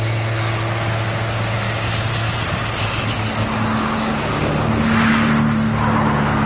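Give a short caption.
Tractor engines running steadily while a tractor-drawn round baler works the hay, the engine note shifting a couple of times.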